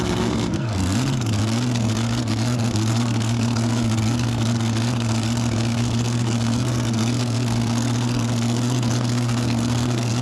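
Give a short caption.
Supercharged engine of a mini rod pulling tractor idling.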